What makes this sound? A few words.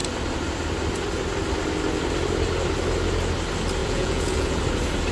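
vehicle engine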